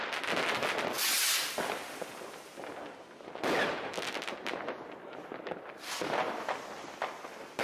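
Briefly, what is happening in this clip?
Fireworks going off in a constant barrage: rockets and firecrackers bursting over one another, a dense mix of bangs and crackling with no pause.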